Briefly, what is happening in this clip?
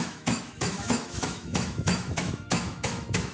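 Oreo biscuits in a plastic bag being pounded against a wooden table to crush them.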